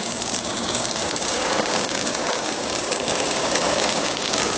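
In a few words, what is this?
blowtorch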